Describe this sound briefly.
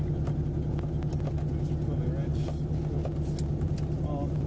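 The twin four-cylinder Lycoming piston engines of a Beechcraft BE-76 Duchess running steadily, a constant low drone heard from inside the cabin, starting a moment in.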